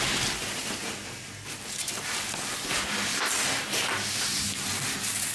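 Clear plastic film around a heavy glass tabletop rustling and crinkling in bursts as the wrapped panel is lifted and handled out of its cardboard box, with one light tick about two seconds in.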